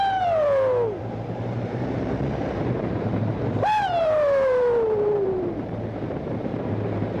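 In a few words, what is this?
motorcycle engine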